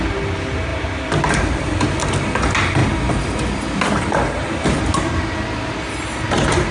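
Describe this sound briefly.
Hydraulic wire buckle forming machine running.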